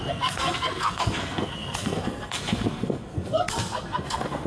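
Consumer fireworks going off in a string of sharp cracks at uneven intervals, about seven in all. Short, high cries come in between them.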